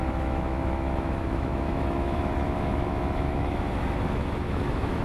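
Yamaha R3's 321 cc parallel-twin engine running at steady revs while the motorcycle rides along a highway, heard from the rider's seat, with a steady low rumble beneath the engine note.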